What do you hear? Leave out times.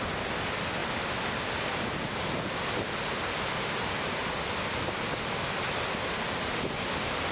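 Heavy storm surf breaking against rocky cliffs: a dense, steady wash of wave noise with no single crash standing out. Strong wind buffets the microphone.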